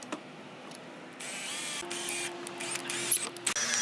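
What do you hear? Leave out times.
Electric drill with a twist bit boring into steel clamped in a vise.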